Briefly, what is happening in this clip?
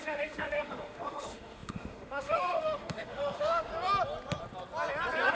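Players and spectators shouting during a football match, in bursts of calls, with a few sharp knocks from the ball being kicked.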